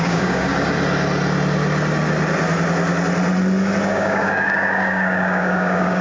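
Emissions-deleted Ford 6.7 L Powerstroke turbo-diesel V8 running with a steady engine drone. The revs rise slightly about halfway through, and a high turbo whistle comes in near the end.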